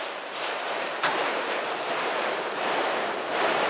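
Freight train of autorack cars rolling past, a steady noise of steel wheels on rail, with one sharp click about a second in.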